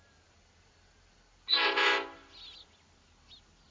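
Diesel locomotive horn, from lead unit BL32, sounding two short blasts in quick succession as the grain train departs. Faint bird chirps follow.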